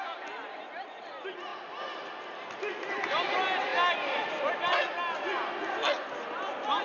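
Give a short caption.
Many voices shouting at once in a large hall, as coaches and spectators call out during taekwondo sparring, with a few sharp smacks of kicks landing on padded chest protectors.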